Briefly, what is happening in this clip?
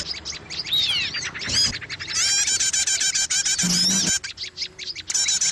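A noisy chorus of many kinds of small songbirds chirping, trilling and calling over one another: a mixed bird-lure recording meant to draw in wild birds. Calls overlap densely, with rapid trills and quick up-and-down whistles, broken by a few short dips.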